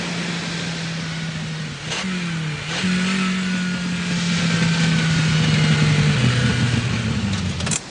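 Ferrari 308's V8 engine running as the car drives along, its pitch dipping and climbing again about one and a half seconds in, then falling as the car slows. The engine sound stops abruptly with a click near the end.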